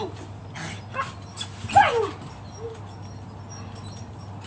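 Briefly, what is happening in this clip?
Dog whining: a few short cries that fall in pitch.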